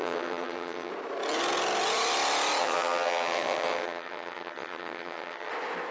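Ford Mustang Shelby GT500's supercharged V8 running. About a second in it revs up hard, rising in pitch, then after a couple of seconds it eases back to a quieter steady note.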